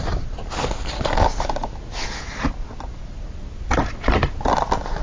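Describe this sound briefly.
Handling noise from a boxed Blu-ray collector's edition: cardboard slipcase and plastic case rustling and scraping, with a few short sharp clicks.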